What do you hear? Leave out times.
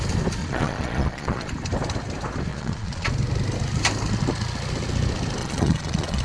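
Engine of a WWII BMW motorcycle-and-sidecar combination, a flat twin, running steadily at low speed, with a few sharp clicks on top.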